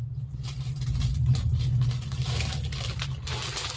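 Katan silk saree fabric rustling and crinkling as it is handled and spread out, a busy run of small quick rustles over a steady low hum.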